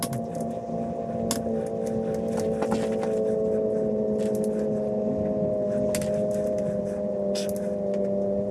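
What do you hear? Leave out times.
A torque wrench ratcheting and clicking while bolts on a GM 5.3 LS V8 block are tightened to 45 ft-lb: a scattering of short, sharp metallic clicks. A steady hum runs underneath.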